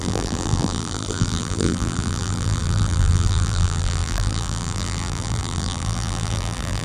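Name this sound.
engine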